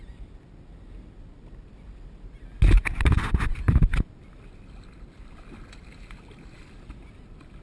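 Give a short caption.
Hooked bluefish splashing and thrashing at the surface beside a kayak, heard as faint, scattered splashes.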